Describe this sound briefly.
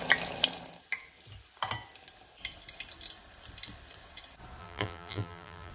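Food sizzling and crackling in a hot frying pan.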